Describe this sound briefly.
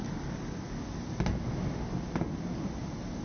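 Aerial fireworks going off in a continuous barrage: frequent sharp bangs over a constant low rumble of overlapping bursts.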